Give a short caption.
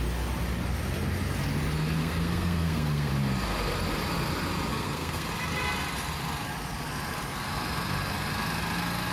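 Street traffic passing close by: vans, taxis and a truck running past, with a steady haze of tyre and engine noise.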